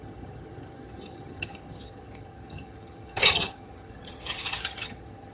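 Hard plastic model-kit parts and sprue trees clicking and rattling as they are handled. There are a few faint clicks, then a louder clatter about halfway through and a short run of rattles soon after.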